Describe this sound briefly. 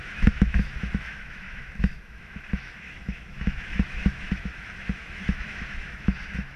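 Snowboard riding down a chopped-up snow slope: the board's base and edges hissing and scraping through the snow, louder in long swells through the turns, over frequent low thumps and rumble.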